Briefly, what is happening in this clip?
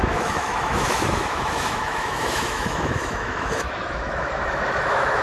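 Highway traffic noise heard from a moving vehicle alongside semi trucks: a steady rush of tyres, wind and big-rig engines.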